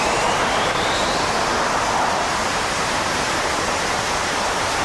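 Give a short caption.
Twin jet engines of an F/A-18 Super Hornet running on the flight deck.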